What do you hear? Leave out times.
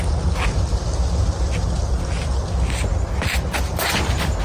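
Footsteps and scuffs on a concrete tee pad as a disc golfer steps into a throw.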